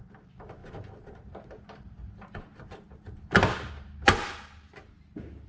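Metal handling clicks as a powder-coated steel bracket is worked onto the mounting posts of a steel grille, with two sharp metal knocks about three and four seconds in. The bracket is slightly off center, so it does not slip onto the posts easily.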